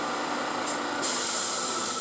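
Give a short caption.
New York City Subway A train standing at the platform with its doors just closed.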